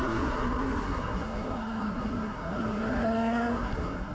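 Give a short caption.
2002 Honda S2000's 2.0-litre four-cylinder engine driven hard, its note repeatedly climbing and falling as the revs rise and drop, heard from inside the open-top cabin with wind rush underneath.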